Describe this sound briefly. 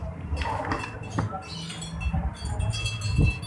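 Keyboard tray on metal ball-bearing drawer slides being pushed in and pulled out by hand: a metallic rolling rattle with a few sharp clicks.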